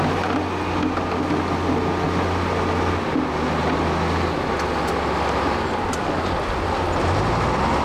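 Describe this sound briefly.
Crawler bulldozer's diesel engine running under load while pushing dirt and rock, its engine note dropping and rising several times as the load changes, with scattered knocks over the noise of the work.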